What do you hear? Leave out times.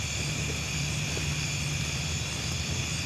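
Steady insect chorus in a grassy field, several high buzzing tones held without a break over a low hum.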